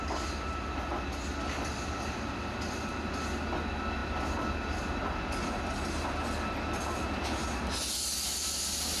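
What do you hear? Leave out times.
Two Class 68 diesel-electric locomotives, each with a Caterpillar V16 engine, running as they haul a container freight train past: a steady engine hum with a steady high whine over it, and wheels clicking on the rails.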